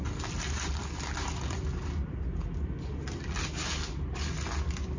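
Deli paper wrapping being peeled and crinkled off a chopped cheese sandwich: a run of irregular paper rustles and crackles.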